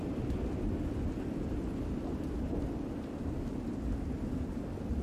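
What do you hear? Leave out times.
Designed stormy-sea ambience: steady rain over a continuous low rumble of thunder, wind and waves.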